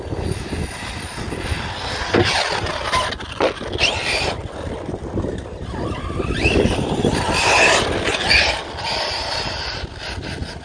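Arrma Outcast RC truck with a Surpass Hobby 4076 2000Kv brushless motor driving over rough grass, its high-pitched whine rising and falling with the throttle. Two sharp knocks come a little over a second apart early in the clip. The owner puts the high-pitched noise down to the pinion-to-spur gear mesh.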